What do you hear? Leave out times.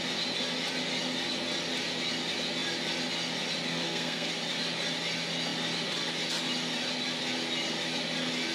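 Mill City 1 kg drum coffee roaster running steadily: a motor-and-fan hum under an even hiss.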